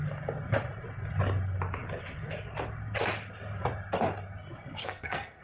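Cardboard box and plastic packaging being handled: a box flap opened and a plastic tray slid out, giving a series of sharp clicks, taps and scrapes, the loudest about three and a half and four and a half seconds in. A low steady hum runs underneath.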